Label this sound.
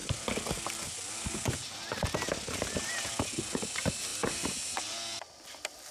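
knocking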